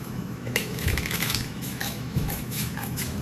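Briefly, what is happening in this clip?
Crunching bites into a hard corn taco shell, which she finds too stale.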